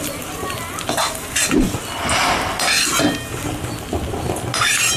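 A metal spoon scraping and knocking against a steel bowl while stirring and scooping ghee-fried cashews, almonds and raisins, in short, irregular strokes with a few longer scrapes.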